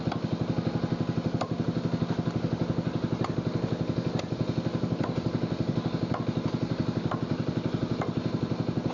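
A meat cleaver chopping lamb on a wooden log, a sharp chop about once a second, over the steady fast putter of an idling engine.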